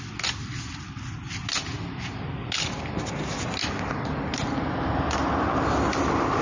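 Thin dry sticks whacked against a tree trunk: eight sharp cracks about a second apart. A passing car's noise swells up over the last couple of seconds.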